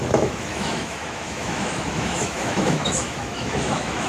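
Seoul Subway Line 2 electric train running at speed, heard from inside the car: a steady rolling rumble with recurring low swells from the wheels on the rails.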